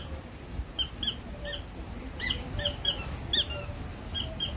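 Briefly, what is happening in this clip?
Rubber squeaky ball toy squeaking as a dog bites and chews it.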